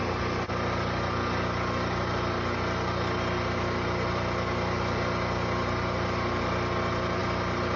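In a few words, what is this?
generator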